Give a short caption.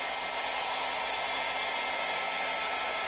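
Small handheld hair dryer running steadily: a constant rush of air with a thin high whine, blowing wet fluid acrylic paint across a canvas in a Dutch pour.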